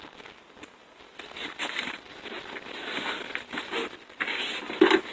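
Fleece bedding and a plastic ice pack handled by hand, rustling and crinkling in short irregular bouts that grow louder about five seconds in and again near the end.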